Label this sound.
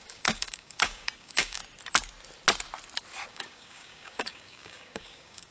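hatchet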